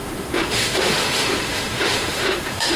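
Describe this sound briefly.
Close-up eating of boiled clams: chewing, with frequent irregular sharp clicks of chopsticks, a spoon and clam shells against glass and ceramic bowls.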